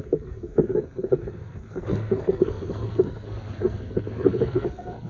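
Toyota FJ Cruiser's 4.0-litre V6 running steadily at low revs while rock crawling, with irregular knocks on top.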